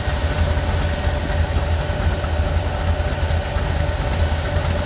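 Pickup truck engine idling steadily, a low even rumble with a faint steady tone over it.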